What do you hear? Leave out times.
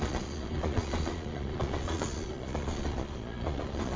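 Covered hopper cars of a freight train rolling past close by, with a steady rumble and an irregular clatter of wheels over rail joints.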